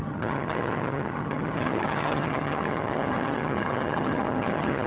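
Diesel engines of Cat high-reach demolition excavators running steadily. Over them comes crunching and clattering of concrete and steel debris, which starts about half a second in and grows denser around two seconds in.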